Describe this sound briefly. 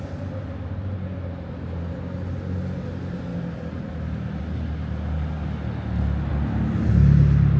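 Road traffic: engines running and tyres on the road.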